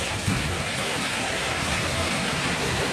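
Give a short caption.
Heavy rain pouring steadily onto pavement, a flooded street and trees.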